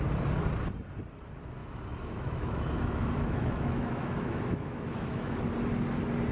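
Red double-decker buses passing close by in heavy street traffic: a steady engine drone and road noise, with a steady low hum from an engine coming in about two and a half seconds in.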